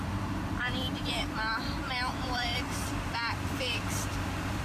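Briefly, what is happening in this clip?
Steady low drone of a truck's engine and road noise heard from inside the cab while driving, with indistinct voices talking over it.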